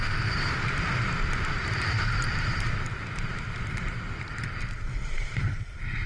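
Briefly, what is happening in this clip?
Skis sliding and scraping over packed snow on a fast downhill run, a steady hiss with wind rumbling on the microphone.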